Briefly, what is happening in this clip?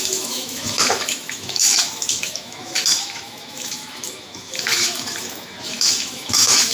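A hand squishing raw boneless chicken pieces through a wet curd-and-spice marinade in a bowl.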